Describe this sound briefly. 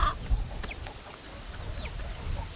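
Chickens clucking.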